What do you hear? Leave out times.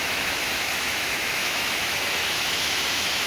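Heavy downpour pouring steadily onto a flooded road and the surroundings, a dense, even hiss of rain.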